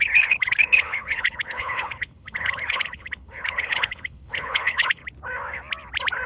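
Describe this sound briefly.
Common quail calling over and over: short bursts of rapid, high notes with brief pauses between them.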